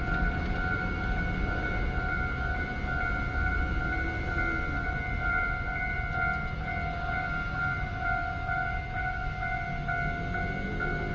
Jung Li City, Taoyuan - Level crossing
Level crossing, Train traveling through, Sony PCM D50 + Soundman OKM II